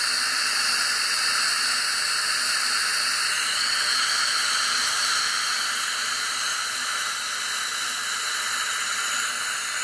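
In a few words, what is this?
dental suction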